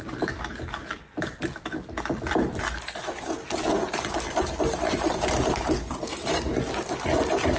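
Small metal wire whisk beating thick batter in a bowl: fast, uneven clicking and scraping of the wires against the bowl's sides. It stops shortly before the end.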